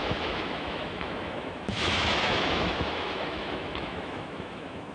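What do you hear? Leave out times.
Aerial firework shells bursting with sharp bangs.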